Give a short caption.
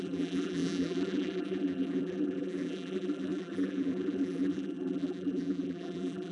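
Steady, loud droning hall noise of an indoor ice rink, with a faint hiss above it and no distinct events.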